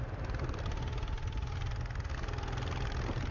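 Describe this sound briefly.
Go-kart engine running under the driver, its revs rising and falling through the curves, with a heavy steady wind rumble on the microphone.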